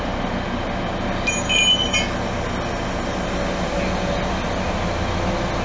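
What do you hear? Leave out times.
Mobile crane's diesel engine running steadily with a low hum while it swings a heavy load.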